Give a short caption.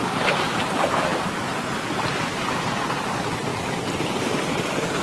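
Shallow muddy pond water sloshing and splashing as a long-handled dip net is swept through it after a large fish, with a few short splashes over a steady rushing noise.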